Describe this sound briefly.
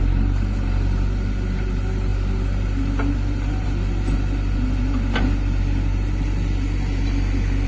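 Diesel engine of a JCB 3DX backhoe loader running steadily as it digs and loads soil, with a few sharp knocks along the way.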